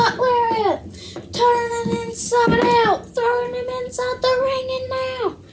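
A boy singing wordless, held notes, several in a row, each sliding down in pitch as it ends, with one sharp knock about two and a half seconds in.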